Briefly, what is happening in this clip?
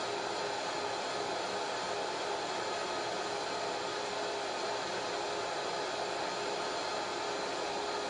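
Countertop blender running steadily, blending cashews and water into a smooth cashew cream.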